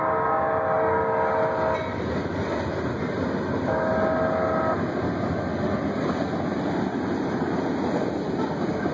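Freight train's diesel locomotive horn: one long blast that stops about one and a half seconds in, then a second, one-second blast near the middle. Under the horn, the steady rumble and rattle of freight cars rolling past through the crossing.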